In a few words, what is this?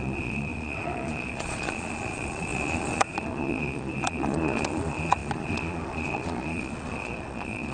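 cricket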